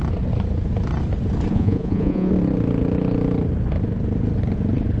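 Single-cylinder four-stroke off-road engine running at speed. Its pitch rises and then falls once, about two to three seconds in.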